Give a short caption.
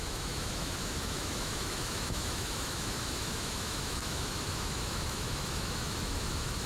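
Wood fire in a fire pit burning with a steady hiss and a few faint pops.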